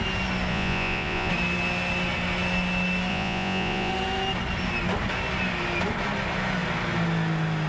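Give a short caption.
Porsche 997 GT3 Cup race car's flat-six engine heard from inside the cockpit under hard acceleration.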